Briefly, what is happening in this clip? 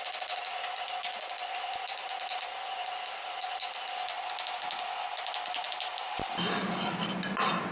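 Kitchen knife chopping a firm white vegetable on a wooden cutting board.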